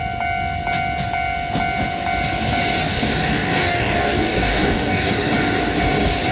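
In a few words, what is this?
train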